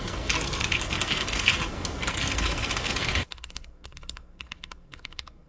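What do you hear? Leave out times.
Custom Monokei x TGR Tomo mechanical keyboard with lubed Cherry MX Black Clear Top linear switches on an aluminium plate, being typed on steadily in runs of keystrokes with short pauses.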